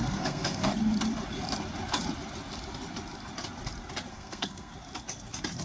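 1970 Severn Lamb steam locomotive No. 3 Dougal running past and away over the track, with irregular clicks and knocks from its wheels on the rails. The sound fades steadily as it moves off.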